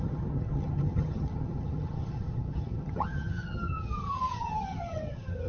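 A police siren gives a single wail about three seconds in, rising sharply and then falling slowly over about two and a half seconds. It is heard from inside a moving car, over the steady low rumble of the cabin.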